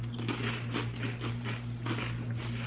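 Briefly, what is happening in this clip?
Tortilla chips (Doritos) being bitten and chewed, with irregular small crunches throughout, over a steady low electrical hum.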